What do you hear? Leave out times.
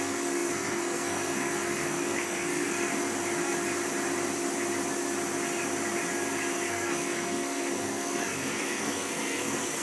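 OMNI 1325 CNC router engraving a wooden board.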